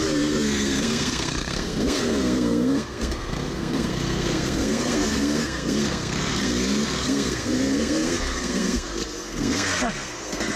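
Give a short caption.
Yamaha dirt bike engine revving up and down over and over as the throttle is worked over rough, technical trail, heard up close from on the bike.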